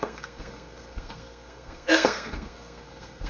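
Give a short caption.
Kitchen knife trimming the excess crust from the edge of a pie: scattered, irregular clicks and scrapes as the blade works around the rim.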